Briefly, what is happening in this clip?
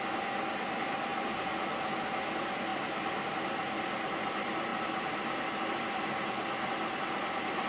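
Mondial Gallic 16 geared-head metal lathe running with its spindle turning a metal shaft under cut: a steady whine from the drive over a steady running noise.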